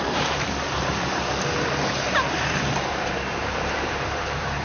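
A city bus's diesel engine running close by with a steady low rumble, over road traffic noise.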